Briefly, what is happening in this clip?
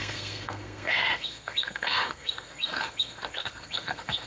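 Irregular knocks and scrapes of a hand tool digging and tamping soil around the base of upright bamboo poles.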